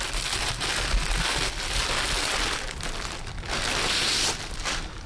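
Clear plastic bag crinkling and rustling in several spells as a motorcycle seat is pulled out of its wrapping.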